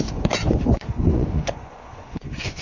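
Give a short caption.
Cleaver cutting pork on a wooden chopping block: uneven slicing strokes.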